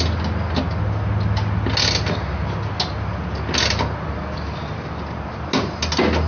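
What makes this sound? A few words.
ratchet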